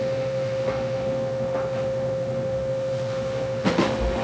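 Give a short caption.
A steady humming tone of unchanging pitch runs throughout. A few soft knocks and rustles of someone getting up off a leather couch and moving toward the camera sit beneath it.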